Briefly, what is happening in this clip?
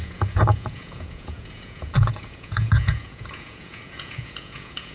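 Irregular low thumps and knocks of a paintball player moving on foot with his marker.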